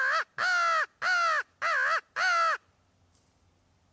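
Hand-held crow call blown in a hunting blind: five loud caws in quick succession, each bending up and then down in pitch, stopping about three seconds in.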